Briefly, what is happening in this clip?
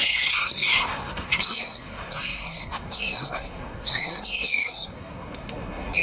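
A flock of gulls calling again and again in short, high, bending squeals, many overlapping, with wings flapping close by as they hover.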